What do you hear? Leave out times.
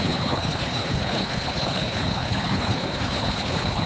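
Steady background noise with a constant high-pitched whine running under it, unchanging throughout, with no distinct events: the room tone of the recording.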